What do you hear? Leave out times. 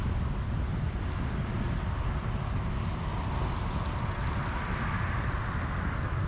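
Car driving along an expressway at about 70 km/h: steady low road and tyre rumble mixed with wind noise.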